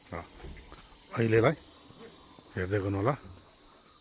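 Steady high-pitched insect chorus running throughout, with a man's voice speaking three short phrases over it.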